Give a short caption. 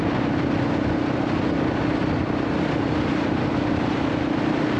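2021 Yamaha XT250's single-cylinder engine running steadily at cruising speed, heard through the camera's own built-in microphone under a dense rush of wind and road noise.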